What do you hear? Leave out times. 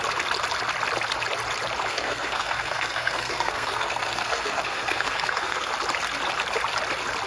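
Shallow stream running over stones and pebbles: a steady babbling rush of water, with small splashes scattered through it.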